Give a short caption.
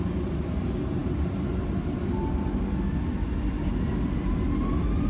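Boeing 737-700's CFM56-7B turbofan engines heard from the cabin: a steady low rumble.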